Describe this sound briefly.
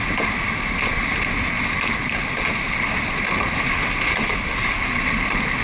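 Water rushing and hissing along the hulls of an A-class racing catamaran sailing upwind in a medium breeze, with wind on the microphone.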